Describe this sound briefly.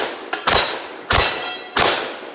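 Light mechanical clicks.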